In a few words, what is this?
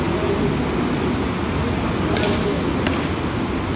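impact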